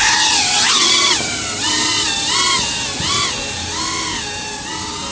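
Tiny 2.5-inch FPV quadcopter's brushless motors spooling up sharply into a high whine about half a second in as it lifts off, then the whine rising and falling in pitch several times as the throttle is worked.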